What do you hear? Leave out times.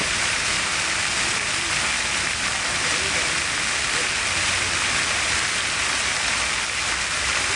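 Steady rushing hiss, like falling water, with faint voices murmuring underneath.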